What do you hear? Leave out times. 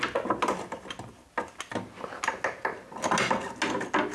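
Irregular metal clinks, knocks and scrapes of hand tools and an internal coil-spring compressor being worked in and around a car's rear coil spring, with a handful of sharper knocks scattered through.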